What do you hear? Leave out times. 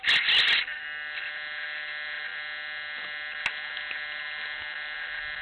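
Radio-controlled model airplane's motor heard through the plane's onboard camera.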